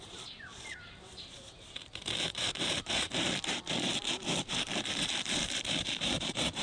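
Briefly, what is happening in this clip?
A long knife sawing through the thin flatbread crust of a shah pilaf, a dense, crisp crackling crunch.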